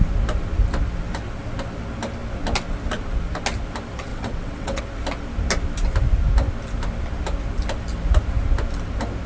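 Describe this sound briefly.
Spoons and forks clinking and scraping on ceramic plates while eating, in irregular sharp clicks over a low, uneven rumble.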